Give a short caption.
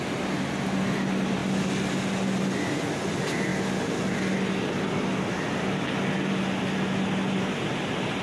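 Steady running noise of a train.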